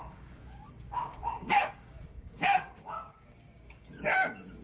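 A dog barking: a few short, sharp barks about a second apart.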